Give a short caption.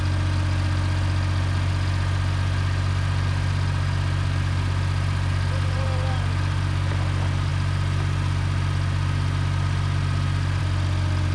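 1974 Ford 3550 industrial tractor's engine running steadily at idle.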